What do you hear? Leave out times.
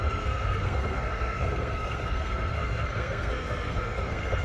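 Cross RC Demon SU4 crawler's brushless motor and geared transmission whining steadily as the truck crawls slowly up a rock.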